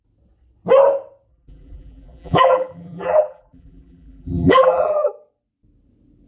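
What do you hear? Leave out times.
Dogs barking in a string of separate barks.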